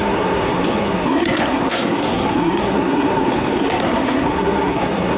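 A few light metallic clicks and clinks as a handlebar lever and its cable are handled and fitted onto a steel handlebar, two close together about one and a half seconds in and one near four seconds. A steady faint hum runs underneath.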